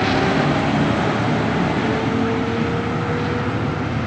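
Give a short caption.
Fire engine driving away, its engine and tyre noise slowly fading as it recedes.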